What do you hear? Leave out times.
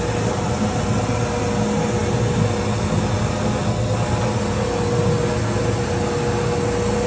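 Steady hum of running machinery.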